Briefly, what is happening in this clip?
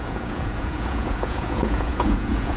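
Off-road vehicle's engine running and its body rumbling as it crawls over a rough, muddy trail.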